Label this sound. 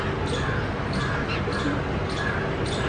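animal call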